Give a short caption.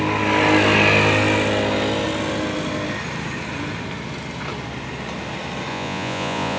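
Mini excavator's diesel engine running steadily under hydraulic load as it digs.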